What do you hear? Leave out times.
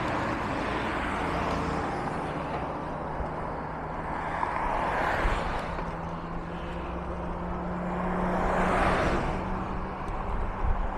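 Road traffic on a highway.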